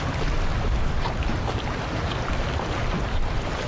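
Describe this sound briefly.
Small sea waves lapping and sloshing at the shore, coming and going in irregular swells, over a steady low wind rumble on the microphone.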